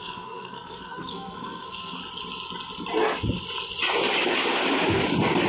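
Loose mud pouring and sliding from a backhoe loader's bucket, a rushing noise that swells suddenly about three and a half seconds in, with a few dull thuds.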